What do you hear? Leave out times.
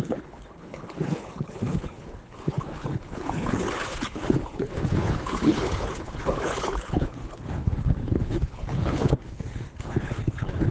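River water sloshing and splashing around a camera held at the water's surface, mixed with wind rushing over the microphone, in irregular swells with many small low thuds.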